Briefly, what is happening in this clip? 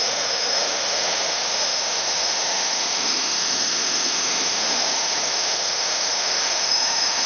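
Electric fans of a large 3D-printed RC Harrier jump-jet model whining steadily at hovering power, the pitch wavering slightly with throttle.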